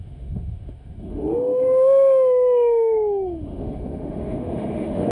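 A man's long whooping yell, about two seconds, that rises and then slides slowly down in pitch, over wind rushing on the microphone.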